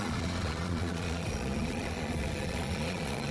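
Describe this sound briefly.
Longtail boat engine running steadily at speed close by, a loud drone whose pitch shifts slightly now and then, over rushing water and wind.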